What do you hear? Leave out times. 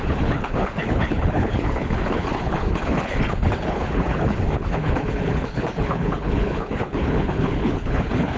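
Passenger train coach running at speed, heard from on board: its wheels clatter over the rail joints with irregular clacks above a steady rushing noise.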